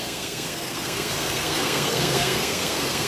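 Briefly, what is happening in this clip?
Road traffic going by.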